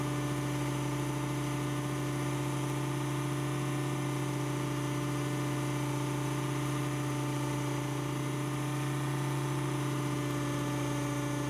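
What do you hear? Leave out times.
Thunder Tiger Raptor E550 electric RC helicopter heard from a camera on its own canopy: motor, drive gears and rotor running at a steady pitch in flight, a close mechanical hum with a few fixed tones.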